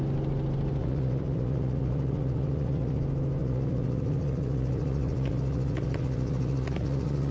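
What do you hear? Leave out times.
Helicopter rotor and engine running steadily, heard from on board, with a steady low drone and rushing air that swells and fades a few times.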